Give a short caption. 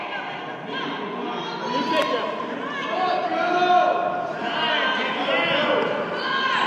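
Shouting from the gym bench and stands during a wrestling bout, with a few thuds on the mat.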